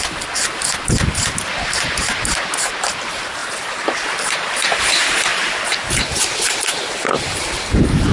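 Y-peeler scraping the skin off a raw carrot in quick, irregular strokes, each a short crisp scrape, with a couple of knocks against the wooden cutting board. A low rumble of wind on the microphone comes in near the end.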